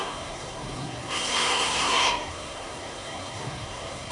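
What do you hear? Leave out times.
A turning tool cutting a spinning wooden spindle on a lathe.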